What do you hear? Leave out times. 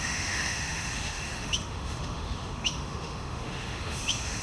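Birds chirping.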